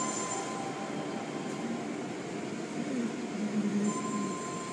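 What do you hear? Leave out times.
Automatic car wash running: spinning cloth brushes and water spray working over a car, with a steady motor whine, heard through a glass window.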